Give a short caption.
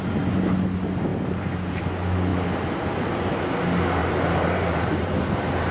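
Saab 340B twin turboprop (GE CT7 engines) at takeoff power on its takeoff roll: a loud, steady propeller drone with a low hum and its overtone over a broad engine and air rush.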